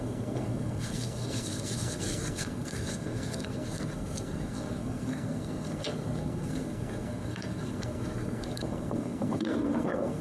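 A small spoon stirring and pressing instant coffee granules moistened with a little water in a small glass jug, working them into a paste. There is gritty scraping and crunching for a couple of seconds, then a few light clicks of the spoon against the glass, the loudest near the end.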